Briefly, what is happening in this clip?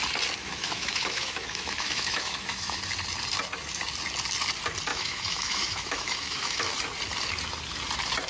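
Ice-cream hand roller drum spinning, its frozen fruit-and-milk coating rubbed under gloved hands: a steady crackling hiss with many scattered small clicks.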